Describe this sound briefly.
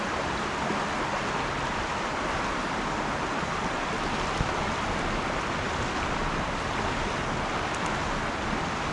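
Campfire of burning logs and embers giving a steady hiss, with a few faint crackles.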